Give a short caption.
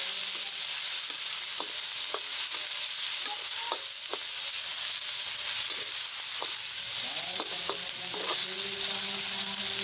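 Hot oil sizzling in a carbon-steel wok as chopped garlic, onion and bell peppers are stir-fried, with a wooden spatula scraping and knocking against the wok.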